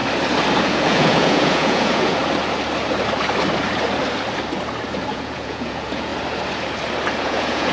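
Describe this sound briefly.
Sea waves washing in and out over a rocky, pebbly shore.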